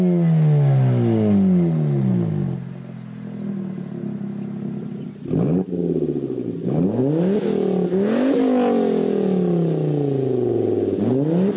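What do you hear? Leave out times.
A straight-piped Mazda RX-8's twin-rotor Wankel engine is revved again and again, the pitch rising and falling with each blip.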